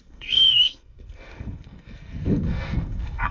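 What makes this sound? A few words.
whistle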